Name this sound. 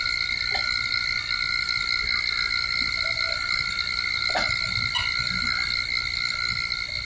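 throttle beep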